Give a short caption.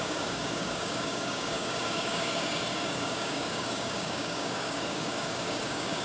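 Belt grinder running with a steel stiletto blade held against its white belt.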